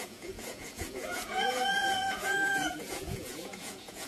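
A rooster crows once, a drawn-out call lasting about a second and a half with a short break near its end. Under it run the scraping strokes of a rasp filing a wooden keris hilt.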